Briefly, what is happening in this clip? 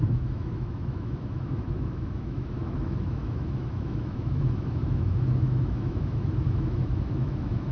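Cabin noise of a Citroën C3 with its 1.0 three-cylinder engine cruising at about 137 km/h on a wet highway: a steady low rumble of tyres, engine and wind.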